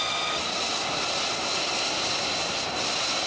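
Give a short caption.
F-35C fighter's F135 jet engine running: a steady loud roar with a high turbine whine.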